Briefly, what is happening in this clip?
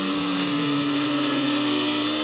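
Helicopter turbine engine whining steadily, one held tone that rises slightly in pitch over a hiss.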